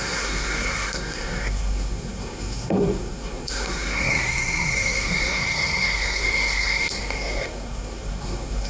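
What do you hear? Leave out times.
Small electric motor of an Andoer battery-powered camera dolly whirring with a steady high whine.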